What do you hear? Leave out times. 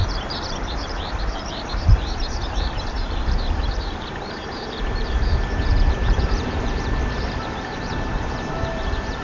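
Echizen Railway 7000-series electric train (a converted JR 119-series railcar) running in the distance, heard as a low rumble that swells and fades.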